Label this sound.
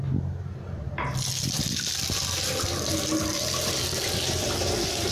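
running tap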